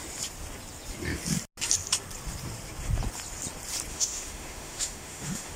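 Free-range pigs grunting faintly, a few short low grunts.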